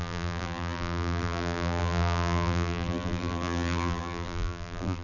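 A motor vehicle passing: engine and tyre noise that builds to a peak about two to three seconds in, then fades.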